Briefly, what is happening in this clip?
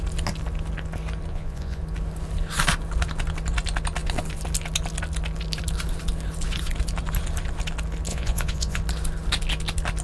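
Close-up eating sounds: chewing and biting, with many small scattered clicks and crunches, over a steady low hum.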